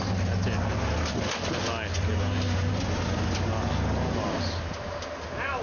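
Rock crawler buggy's engine running steadily under load as it climbs a vertical rock ledge, dropping off about four seconds in. Scattered sharp knocks are heard throughout.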